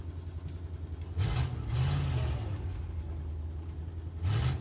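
1962 Ford C750 cabover's 332 Y-block V8 running under load in second gear, heard from the cab, revved up about one and a half seconds in and again near the end. The brakes are sticking, one side not letting go, so the engine pulls against them.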